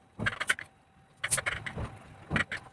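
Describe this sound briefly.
Kitchen knife cutting through a sponge cake, the blade clicking and scraping against the plate with each stroke.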